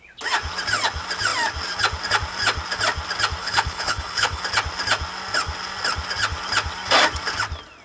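Electric starter cranking the Bombardier Traxter 500's single-cylinder four-stroke engine with the choke held out, for about seven seconds, with an even chug of compression strokes under the starter's whine. The engine does not catch, typical of a carburetor and fuel system after years of sitting, and the cranking stops abruptly.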